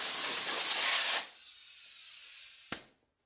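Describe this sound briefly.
A long, loud, steady hiss of compressed air blown into an open desktop computer case.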